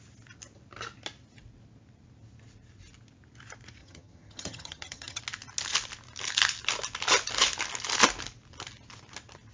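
Foil wrapper of a 2021 Panini Prizm UFC trading-card pack being handled, then torn open and crumpled by hand. A few faint clicks come first; the tearing and crinkling starts about four and a half seconds in and lasts about four seconds.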